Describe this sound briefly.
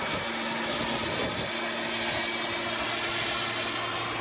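Backpack leaf blower running steadily: a loud rush of blown air over a low, even motor hum.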